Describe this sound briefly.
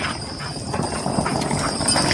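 Longboard wheels rolling on asphalt with a pack of dogs' paws and claws pattering alongside, a steady rolling noise with quick ticks that grows louder as they come closer.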